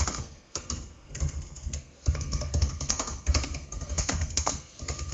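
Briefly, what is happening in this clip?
Typing on a computer keyboard.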